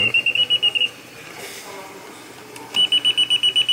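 Voltage tester pen beeping rapidly, about ten short high beeps a second, in two bursts: one at the start and one from about three seconds in. Held at a live socket, it is detecting mains voltage, working again after its battery-corroded contact was repaired.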